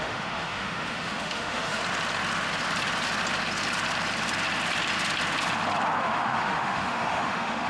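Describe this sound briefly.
John Deere 6120M tractor running under load while driving a SIP Spider tedder through cut grass, engine and spinning tedder rotors together as one steady machine sound.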